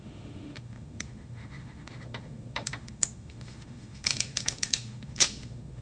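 An RJ45 plug being fitted into a modular crimping tool's die and crimped onto a Cat 5e cable: scattered light plastic clicks, then a quick run of clicks about two-thirds of the way through and one sharper click as the crimp closes.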